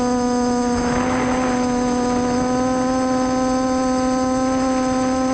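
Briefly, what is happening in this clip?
Multicopter's electric motors and propellers humming steadily, as picked up by its onboard camera, the pitch creeping slightly upward.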